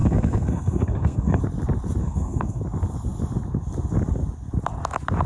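Wind buffeting a phone's microphone in a steady low rumble, with a few sharp clicks and knocks near the end.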